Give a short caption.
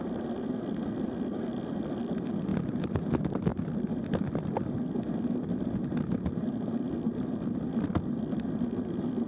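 Steady wind and road rumble on a bicycle-mounted action camera while riding a road bike along a paved road, with scattered sharp knocks from bumps in the road.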